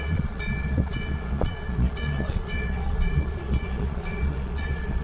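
Approaching diesel locomotive with a steady low rumble, and a bell ringing about twice a second.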